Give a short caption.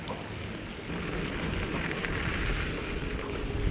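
Mountain bike riding along a dirt forest trail, heard through a GoPro's microphone: wind rushing over the mic with the rumble of the tyres, and small clicks and rattles from the bike.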